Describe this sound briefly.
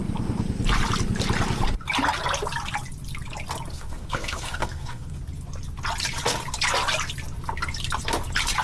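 Water splashing and sloshing in irregular bursts, over a steady low motor hum.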